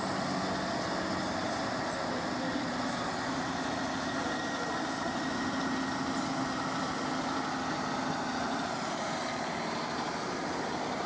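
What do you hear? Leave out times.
British Rail Class 150 Sprinter diesel multiple unit pulling away under power: its underfloor diesel engines run steadily.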